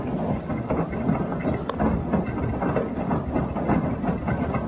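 Blomberg front-loading washing machine in its main wash, the drum turning a load of wet blankets through soapy water: faint, irregular sloshing and swishing, with one sharp click a little under two seconds in.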